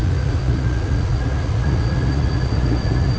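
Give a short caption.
Cockpit noise of a Beechcraft Premier 1A business jet on its takeoff roll: a steady, loud low rumble from the twin Williams FJ44 turbofans at takeoff power and the wheels on the runway, with a faint whine slowly rising in pitch as the jet gathers speed.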